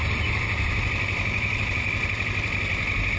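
A vehicle engine running steadily at low revs, with an even low rumble throughout.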